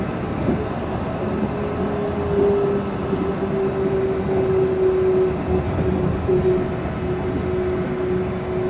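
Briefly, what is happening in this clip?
Yurikamome rubber-tyred driverless train running on its concrete guideway, heard from inside the front car: a steady rumble.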